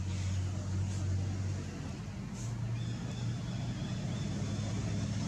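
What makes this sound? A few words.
motor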